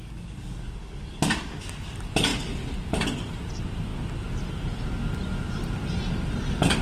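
Historic Swiss electric locomotive rolling slowly closer, its wheels giving a few sharp clacks over the track joints above a low running rumble that grows louder.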